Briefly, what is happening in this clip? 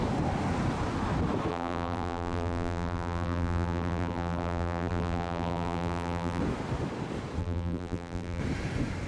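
Steady vehicle rumble with wind buffeting the microphone.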